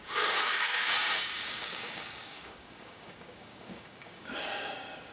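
A man mimes taking a hit off a joint: a long breath drawn in through pursed lips over about two seconds, loud at first and then fading, followed near the end by a shorter, softer breath out.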